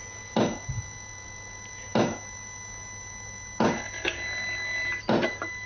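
Four sharp clicks with short ringing tails, evenly spaced about one every second and a half, over a faint steady hum.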